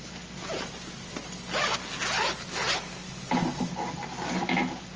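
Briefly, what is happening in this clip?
Hands handling a small case and papers at a lectern, picked up faintly by the lectern microphone.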